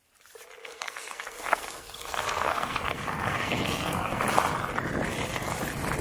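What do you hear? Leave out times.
Onewheel Pint electric board setting off on a gravel trail.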